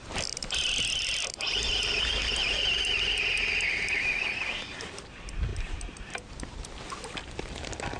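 A knock, then a spinning fishing reel whirring for about four seconds as line is wound in, its pitch sinking slightly, with light ticks scattered around it.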